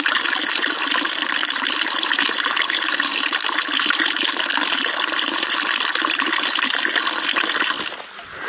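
Water pouring steadily from a fountain spout into a stone trough, a continuous splashing. About a second before the end it cuts off and a few footsteps follow.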